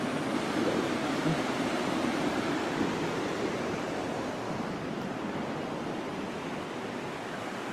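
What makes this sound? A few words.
waterfall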